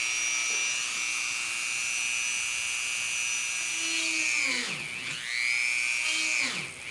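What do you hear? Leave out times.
Dremel rotary tool whining at high speed as a small bit drills stitching holes through two layers of leather.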